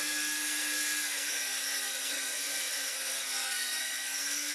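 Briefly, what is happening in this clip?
Table saw ripping pine boards into strips: a steady motor whine whose pitch dips and wavers as the blade takes each cut.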